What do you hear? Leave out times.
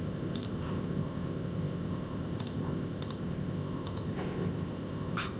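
Computer keyboard typing: a few scattered keystrokes.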